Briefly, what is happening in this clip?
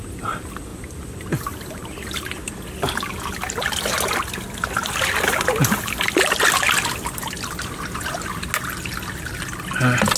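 Muddy river water splashing and trickling as a person wades and works his hands through it among submerged tree roots. The splashes come irregularly.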